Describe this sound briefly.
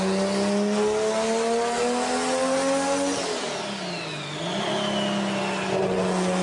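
Tuned Mk4 Toyota Supras with turbocharged 2JZ straight-six engines running flat out on chassis dynamometers.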